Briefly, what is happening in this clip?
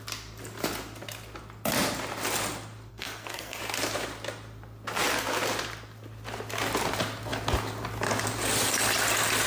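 Crinkling of a plastic pasta packet as it is handled and cut open with kitchen scissors, in irregular rustles.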